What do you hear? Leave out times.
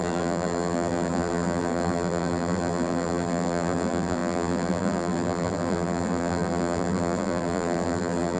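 Homemade LPG-and-compressed-air pulse detonation engine with a water jacket and steam jets, running steadily in resonance: a loud, continuous rushing noise with a high tone held over it.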